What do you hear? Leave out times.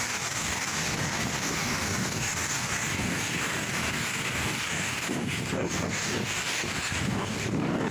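Muddy floodwater rushing out in a steady torrent from a water burst at a hydroelectric power station, with wind buffeting the phone's microphone.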